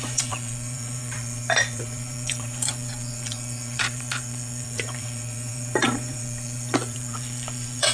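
Aluminium cooking pots and their lids being handled, giving about half a dozen short metallic clinks and knocks spread through, the loudest near the end, over a steady low electrical hum.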